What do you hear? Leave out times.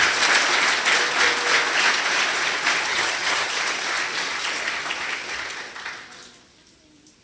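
Water splashing briefly in a baptistry tank as someone is raised from immersion.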